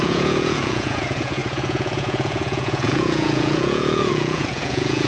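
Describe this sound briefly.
Honda XR100R dirt bike's small single-cylinder four-stroke engine revving up and down under load on a slow, rocky climb.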